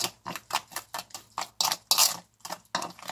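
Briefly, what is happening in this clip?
Wooden spoon stirring and scraping a thick, wet chili-pepper kimchi seasoning paste in a stainless steel bowl, with small clicks of the spoon.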